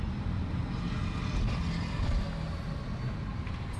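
Steady road and engine rumble of a car driving along, heard from inside the car, with two brief heavier low bumps in the middle.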